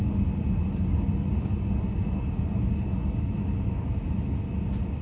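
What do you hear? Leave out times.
Airbus A320 cabin noise while taxiing, heard from a seat near the back: a steady low rumble of the jet engines and the rolling airframe, with a faint steady high whine.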